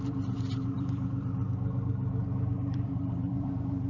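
Car engine idling steadily close by, a low, even running note with no revving.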